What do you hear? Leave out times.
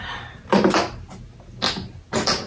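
Scissors clicking and snipping as they cut at a hard plastic glue bottle, a series of sharp irregular clicks.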